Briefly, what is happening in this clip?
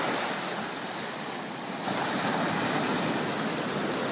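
Surf breaking on a beach.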